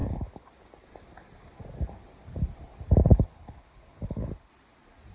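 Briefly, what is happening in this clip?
Two dogs playing with a leafy elm branch: a few short, low, rough bursts of snuffling, jaw snaps and leaf rustle.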